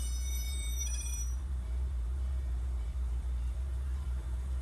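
Standing Norfolk & Western J-class steam locomotive 611 with a steady low rumble, and a high-pitched hiss of several tones that stops about one and a half seconds in.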